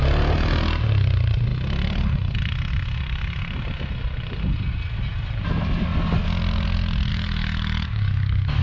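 A vehicle engine running close by, its pitch shifting as it revs up and down.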